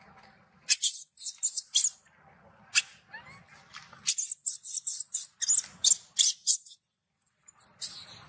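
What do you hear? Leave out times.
Baby macaque squealing.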